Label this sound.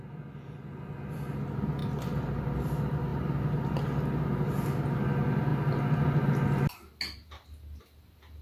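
boiling pot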